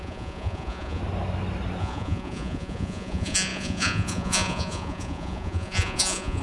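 Volvo VNL860 semi truck's diesel engine idling with a steady low hum. Over it, from about halfway on, a run of sharp, irregular clicks and taps.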